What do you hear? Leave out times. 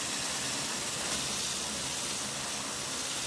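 High-pressure water jet from a hydro-blasting lance hitting a metal motorcycle wheel rim, a steady loud hiss as it strips the gold paint down to the primer.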